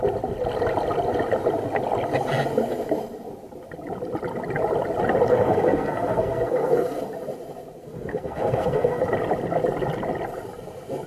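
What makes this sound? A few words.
scuba bubbles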